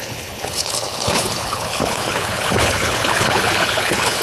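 Shallow creek water trickling faintly over stones, with a few soft footsteps at an even walking pace.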